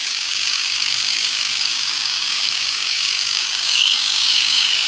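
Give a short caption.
Water spraying from a handheld garden sprayer nozzle onto tomato plants.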